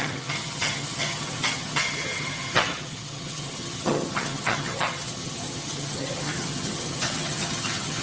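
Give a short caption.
Oxy-acetylene cutting torch hissing steadily as it burns through a thick metal plate.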